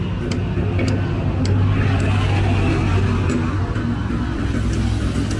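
City road traffic: a motor vehicle passes close by, loudest about two to three seconds in, over a steady rumble of traffic. Faint footsteps tick about twice a second.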